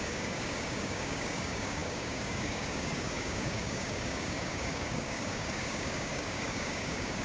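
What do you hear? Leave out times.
Muddy floodwater rushing and churning through a river channel in full spate: a steady, loud rush of turbulent water that does not let up.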